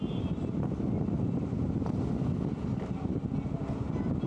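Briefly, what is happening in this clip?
Steady rumble of a car driving, heard from inside, with road and wind noise buffeting the camcorder microphone.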